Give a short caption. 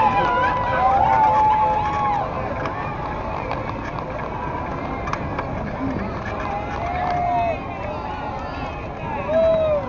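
Voices of a roadside crowd, many people talking and calling out at once with no single clear speaker, over the steady low noise of a slow-moving vehicle.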